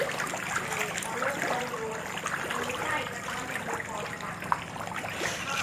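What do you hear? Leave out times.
Water churning and splashing as a crowd of feeding catfish thrash at the pond's surface.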